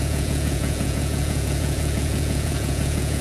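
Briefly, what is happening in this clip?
An engine running steadily at an even idle, with no change in speed.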